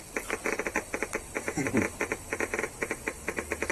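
Geiger counter clicking from its speaker, picking up ambient background radiation: rapid, irregular clicks, several a second.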